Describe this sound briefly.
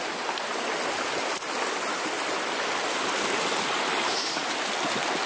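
Shallow mountain brook running over rocks: a steady, even rush of water.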